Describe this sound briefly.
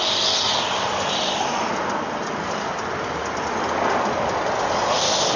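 Steady outdoor back-yard ambience: an even background rumble and hiss, with several short swells of higher hiss that come and go.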